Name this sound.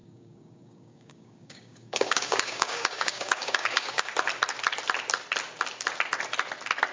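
applause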